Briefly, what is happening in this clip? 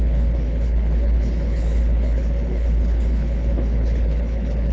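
Steady low rumble and hum of a Bombardier M7 electric multiple-unit passenger car running along the track, heard from inside the car.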